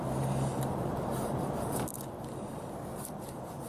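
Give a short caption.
A knife blade shaving thin curls down a split stick of dry wood for a feather stick: a run of short, crisp scraping strokes.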